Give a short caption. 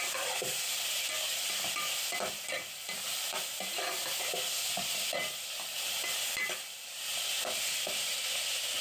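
Chicken pieces sizzling in hot oil in a metal pot as they are sautéed to brown, with a metal spatula scraping and clicking against the pot as it stirs.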